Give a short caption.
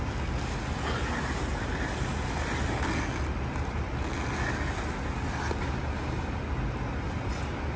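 Diesel engine of a rear-loading garbage truck running steadily, with scattered thuds and rustles of plastic trash bags thrown into the hopper.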